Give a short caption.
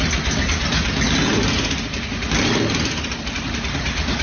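Carberry Double Barrel 1000 V-twin engine, made from two Royal Enfield 500cc cylinders on a new crankcase, running on a test stand and revved by hand in about three short throttle blips.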